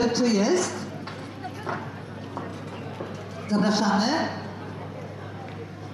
Jana Kilińskiego, Białystok, Poland - (127 BI) Unknow fair
Binaural recording of an unknown fair or festival.
Recorded with Soundman OKM on Sony PCM D100